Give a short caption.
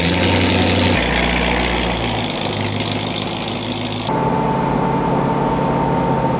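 Land Rover Discovery 1's 3.9 V8 starting after months parked up.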